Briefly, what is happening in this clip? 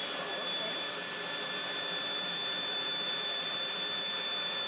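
Motor of a 1984 Hoover Powerglide cylinder vacuum cleaner running.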